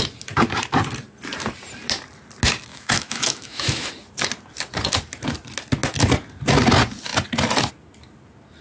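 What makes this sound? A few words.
plastic wrap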